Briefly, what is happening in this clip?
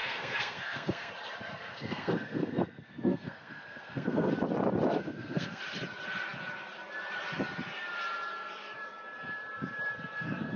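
Two model J-10 jets flying overhead in tandem: a steady high engine whine that drifts slightly in pitch as they manoeuvre, mixed with irregular bursts of rushing noise.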